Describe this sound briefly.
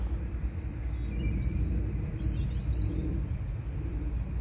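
Small birds singing and chirping in short scattered phrases over a steady low outdoor rumble, with a couple of faint clicks.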